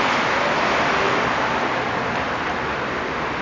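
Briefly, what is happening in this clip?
Road traffic noise.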